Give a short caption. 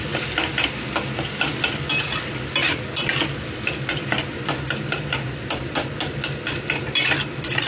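Metal spatula stirring and scraping diced white gourd around a stainless steel kadhai in quick, irregular strokes, with the cooking vegetables sizzling.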